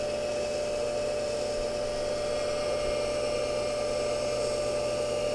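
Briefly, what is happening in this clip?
Cincinnati tool and cutter grinder running, its motor and grinding wheel giving a steady whine over an even hiss, while an endmill is fed slowly in toward the wheel to find first contact.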